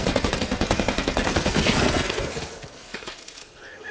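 AR-10 rifle firing fully automatic: one long, fast, even burst of about two and a half seconds, with the shots echoing away after it stops.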